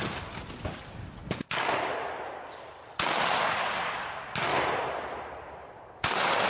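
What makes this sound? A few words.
shotgun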